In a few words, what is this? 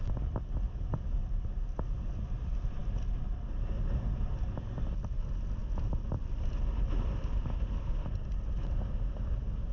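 motorcycle wind noise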